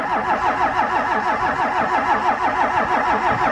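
Starter motor cranking the cold 5.9 L 12-valve Cummins diesel of a Dodge W250, a steady rhythmic turning over that never catches and stops abruptly at the end. The owner puts the hard start down to thick 15W-40 oil in the cold, the truck not being plugged in, and a leaking O-ring on the fuel filter housing.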